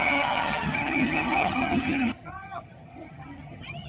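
Stadium crowd at a field hockey match cheering and shouting, with a held high tone and then a warbling one over the noise. A little over two seconds in the sound cuts off abruptly to a quieter crowd with scattered shouts.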